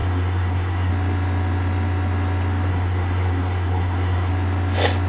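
Steady low hum with fainter steady tones above it, and a single brief click about five seconds in.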